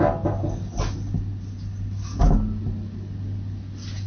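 Knocks from things being handled while preparing food. The loudest is a sharp knock at the very start, then a soft tap about a second in and a duller thud about two and a half seconds in, over a steady low hum.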